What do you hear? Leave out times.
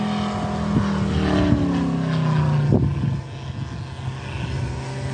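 Large-scale radio-controlled Gee Bee R2's Moki 400 radial engine running at steady power in flight.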